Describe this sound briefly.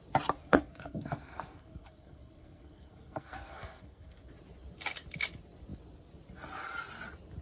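Metal spoon clinking and scraping against a stainless steel mixing bowl while pancake batter is scooped out, in scattered short clicks.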